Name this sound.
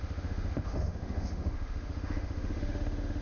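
motorcycle engine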